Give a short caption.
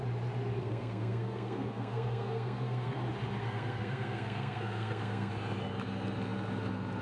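Racing personal watercraft (jet skis) running hard as they corner around the course buoys, a steady loud engine and jet-pump drone.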